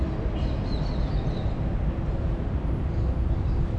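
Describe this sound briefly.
City road traffic: a steady low rumble of vehicles.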